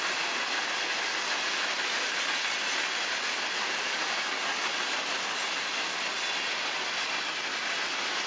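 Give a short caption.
Freight cars of a long train rolling past at speed: steel wheels running over the rails in a steady, unbroken clatter.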